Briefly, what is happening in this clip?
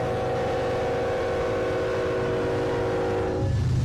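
Freight train locomotive's air horn.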